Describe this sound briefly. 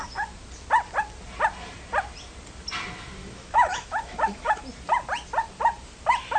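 A litter of very young puppies yipping and crying.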